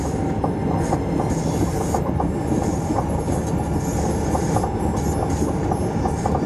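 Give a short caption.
Steady running noise of an SJ 3000 (X55) electric multiple-unit train at speed, heard inside the passenger car: a continuous low rumble of wheels on rail.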